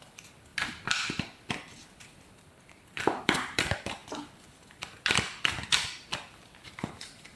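A deck of oracle cards being shuffled by hand: an irregular series of sharp snaps and short rustles of the cards, with quiet gaps between.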